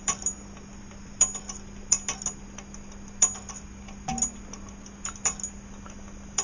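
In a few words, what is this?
clock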